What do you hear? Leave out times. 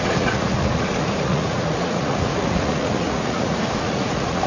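Lake ice shove: broken plates of lake ice pushed ashore, grinding and crunching as they pile up, a continuous noisy rumble with a few louder surges.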